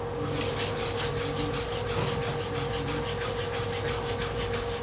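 Chef's knife finely slicing rolled mint leaves on a cutting board: faint, quick, even strokes, about five a second, starting about half a second in.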